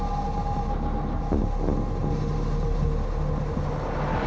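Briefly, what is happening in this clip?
Military jet engine heard from inside the cockpit in flight: a steady high whine over a low rumble.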